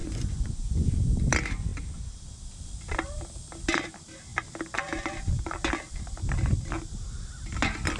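Handling noise as an empty aluminium can is picked up off the pavement and dropped into a bag of other cans: a string of short clicks and knocks of can on can and bag rustling.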